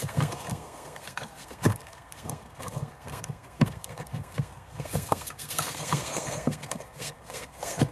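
Irregular knocks, clicks and rustling as a gloved hand twists and pulls at a heater matrix's coolant pipe joint to separate the pipe.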